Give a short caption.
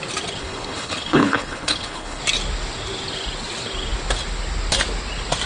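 Garden hoe chopping and scraping into soil.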